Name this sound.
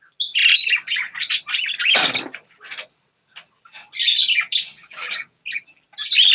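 parakeet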